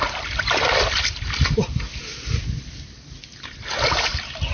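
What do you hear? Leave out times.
Shallow muddy water splashing and sloshing in irregular bursts as hands rake and scoop through it among rice plants.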